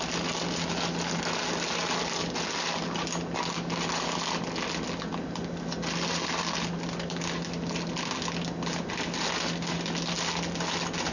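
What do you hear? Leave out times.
Clear plastic bag wrapped around a model train locomotive crinkling and rustling continuously as it is handled, with a faint steady hum underneath.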